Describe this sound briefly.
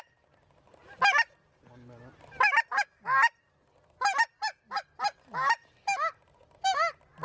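Geese honking, many short calls overlapping.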